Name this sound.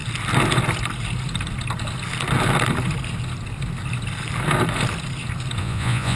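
kayak paddling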